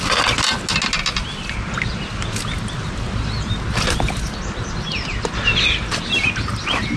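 Fishing rod and landing net being handled as a pike is netted at the water's edge. A quick run of sharp clicks and rattles comes about half a second in and another click near the middle, over a steady low rumble, with a few short bird chirps near the end.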